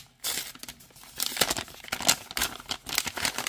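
Brown kraft-paper gift bag crinkling and crackling in hands as it is worked open. The crackles come irregularly, sparse at first and busier from about one and a half seconds in.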